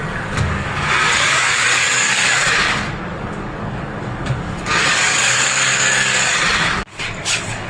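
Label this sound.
power drill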